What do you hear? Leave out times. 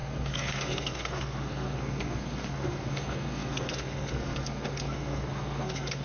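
Plastic instant-ramen packets and a seasoning sachet crinkling and rustling as they are cut and torn open and handled, with scattered small clicks and a few longer rustling bursts. A steady low hum runs underneath.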